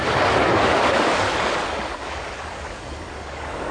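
Sea surf: a wave washes in about half a second in and slowly draws back, and the next starts to build near the end.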